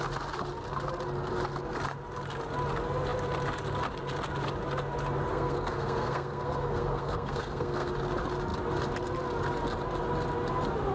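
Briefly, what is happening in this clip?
Wood shredder's spiked rotor chewing into a log: wood cracking and splintering over a steady, droning machine drive.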